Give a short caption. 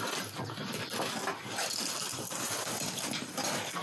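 Irregular light knocks, taps and scrapes as a metal hook pries flatbreads off the inside walls of a clay tandoor and the breads are handled.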